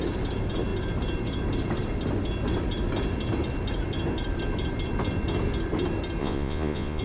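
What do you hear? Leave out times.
Coal train hopper cars rolling past on the rails at steady speed: a continuous low rumble of wheels on track.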